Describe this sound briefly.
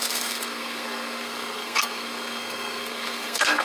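Scattered clicks, taps and brief rustles of small hand tools and parts being picked up and set down on a workbench.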